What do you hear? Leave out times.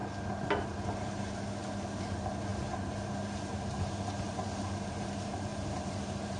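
Minced beef and onions sizzling steadily as they fry in a pan, stirred with a wooden spatula.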